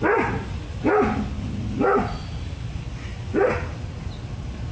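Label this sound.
dog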